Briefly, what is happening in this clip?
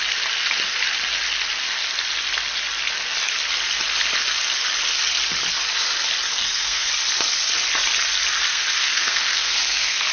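Salmon steaks sizzling in butter and olive oil in a frying pan: a steady frying hiss.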